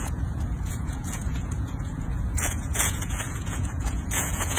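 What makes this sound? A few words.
leaf rustling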